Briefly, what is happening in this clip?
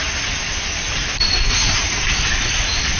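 Forest ambience: birds chirping and calling in short notes, with insects trilling steadily, high-pitched.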